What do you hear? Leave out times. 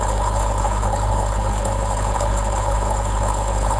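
Steady low hum with a faint even hiss, unchanging throughout.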